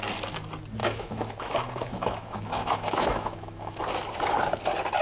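Cardboard packaging rustling and scraping as a paperboard box insert is handled and lifted out, with scattered small clicks and a sharp knock near the end.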